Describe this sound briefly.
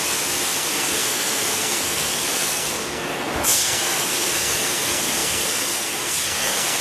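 Plastic-container forming press running with a steady, loud hiss of compressed air.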